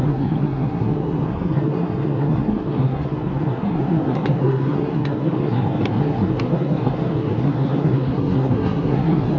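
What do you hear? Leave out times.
Steady road and tyre noise.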